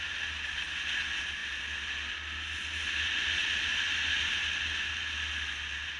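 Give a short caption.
Wind rushing over the microphone of a motorcycle riding at road speed, with the bike's engine underneath.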